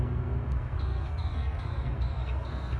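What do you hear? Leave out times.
Wind buffeting a phone microphone while running across grass: a heavy, uneven low rumble with hiss.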